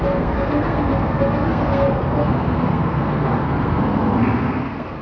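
City traffic: a London double-decker bus's engine running as it passes close by, over a steady rumble of other traffic. The sound fades somewhat in the last second.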